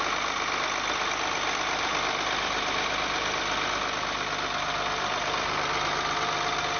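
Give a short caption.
Engine of a 1997 Freightliner E-One ambulance/quick-attack truck idling steadily at an even pitch.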